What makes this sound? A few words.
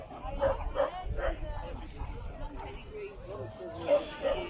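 dog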